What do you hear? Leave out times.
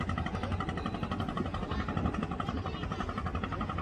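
Small fishing boat's engine running steadily, with a fast, even firing rhythm.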